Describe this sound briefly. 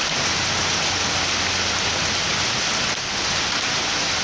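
Steady rain falling on a wet wooden deck.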